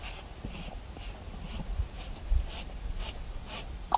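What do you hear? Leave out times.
A grooming brush stroking a horse's coat.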